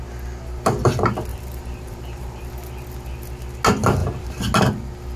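Clattering knocks against a non-stick frying pan in two short groups, about half a second in and about three and a half seconds in, the second group the louder, over a steady low hum.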